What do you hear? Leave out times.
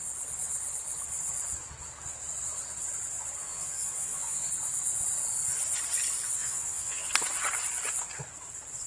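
Steady high-pitched chorus of insects.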